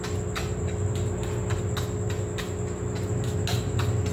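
Steel fork pricking holes in a thin rolled pizza base, its tines tapping the aluminium plate underneath in a regular run of light ticks, about three a second, over a steady low hum.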